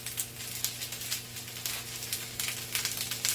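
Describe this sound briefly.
Onions and garlic sizzling as they dry-roast in a foil-lined pan over a low stove flame, a steady run of small crackles and pops. A steady low hum runs underneath.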